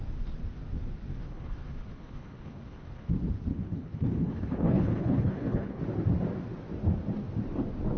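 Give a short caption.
Thunder over steady rain.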